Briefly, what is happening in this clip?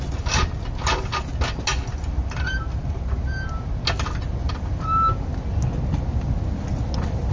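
Floor jack being worked under a car: scattered metallic clicks and clunks, with a few short faint squeaks, over a steady low outdoor rumble.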